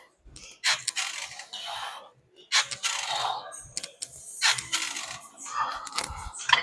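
Gym weights clanking: several sharp metallic clanks of weight plates and bar, a few every couple of seconds.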